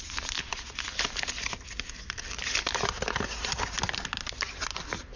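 A bag of all-purpose flour being torn open and handled: a dense run of crinkling, tearing crackles that thins out near the end.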